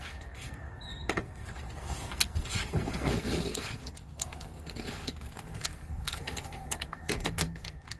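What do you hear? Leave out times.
Door of a 1968 VW Beetle clicking open at the handle.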